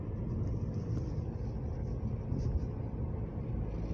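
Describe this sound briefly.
Car interior on the move.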